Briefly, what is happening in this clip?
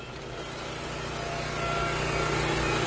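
The small gasoline engine on a Woodland Mills portable bandsaw mill running steadily.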